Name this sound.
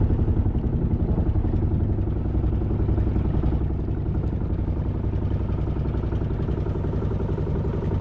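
boat engine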